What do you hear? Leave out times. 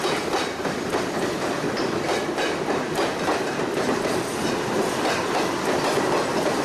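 Passenger cars of a train rolling steadily past over a railway bridge, steel wheels clicking over the rail joints.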